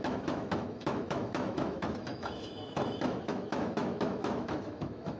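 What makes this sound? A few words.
chopping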